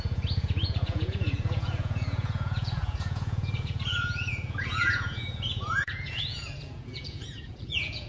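Several birds chirping and calling in short, quick rising and falling notes, over a steady low rumble that is loudest at the start and eases about a third of the way in.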